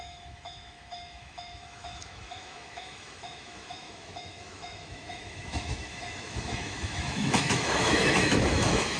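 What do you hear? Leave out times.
Level crossing warning bell ringing steadily in a pulsing tone as a train approaches.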